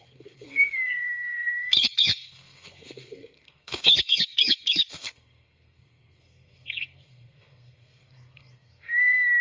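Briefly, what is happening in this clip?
Indian ringneck parrot giving repeated shrill calls in short bursts: some are held whistles that bend in pitch, others are rapid trilling screeches. Sharp clicks come between them.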